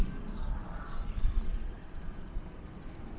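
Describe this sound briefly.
Wind rumbling and buffeting on the microphone while riding a bicycle.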